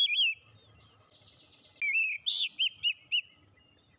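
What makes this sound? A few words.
magpie-robin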